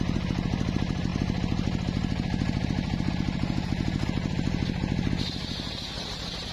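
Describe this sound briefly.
Homemade engine-driven circular sawmill running steadily, its large blade cutting lengthwise through an old mahogany log.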